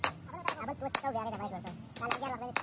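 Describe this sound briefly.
Hammer blows on the steel output flange of a truck gearbox.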